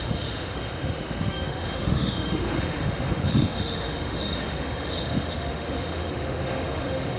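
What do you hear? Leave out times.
Norfolk Southern freight train rolling past with a loud, steady rumble of locomotives and cars.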